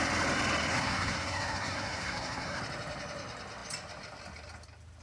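Golf cart engine running as the cart drives off, the sound fading steadily as it moves away.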